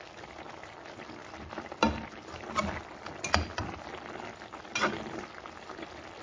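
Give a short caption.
Metal ladle clinking and scraping against a pot while stirring chicken adobo simmering in its sauce, over a faint steady bubbling hiss.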